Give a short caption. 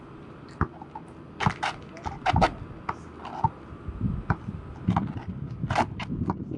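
A basketball being dribbled on an asphalt court, with irregular sharp bounces and sneakers scuffing and scraping on the asphalt as the players move.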